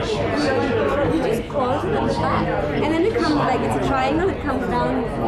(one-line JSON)
{"title": "neoscenes: media arts get-together", "date": "2011-06-08 21:15:00", "latitude": "-37.81", "longitude": "144.96", "altitude": "41", "timezone": "Australia/Melbourne"}